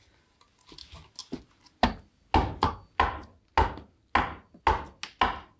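Bowl adze chopping into green black walnut in short, regular strokes about two a second, starting about two seconds in, each a sharp chop as the blade follows the shaving down into the bowl hollow.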